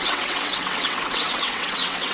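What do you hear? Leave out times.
Steady trickle of running water, like a small stream.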